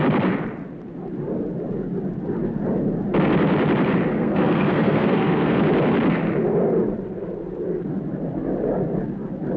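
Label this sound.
machine gun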